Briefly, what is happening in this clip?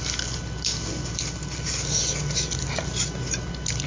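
A metal fork clinking and scraping against a ceramic plate as it pushes and gathers fried instant noodles and green chilies, in scattered sharp taps and short scrapes.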